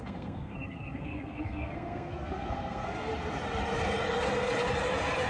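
Black Lightning (V3 BMC) geared hub motor on an electric bike whining under throttle over tyre hum as the bike rides past. It grows louder to its peak about four to five seconds in.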